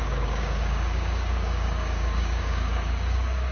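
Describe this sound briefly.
Gasoline engine of a stump grinder running steadily with a deep hum.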